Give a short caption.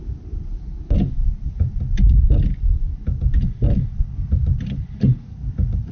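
Irregular clicks and light knocks over a low rumble, from hand tools and handling while someone works under a small Daihatsu Hijet truck, with a few louder knocks along the way.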